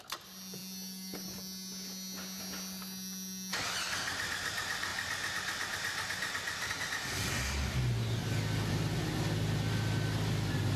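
1991 Jeep Wrangler YJ being started: the ignition key clicks and a steady buzz sounds for about three seconds. The starter then cranks for about four seconds before the engine catches and settles into running. The long crank is the sign of fuel draining back to the tank through a failed check valve in the in-tank fuel pump.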